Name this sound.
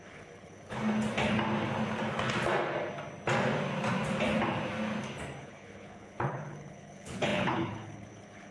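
food extruder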